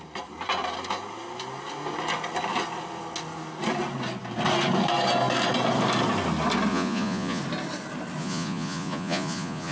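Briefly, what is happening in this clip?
Truck engines working in snow.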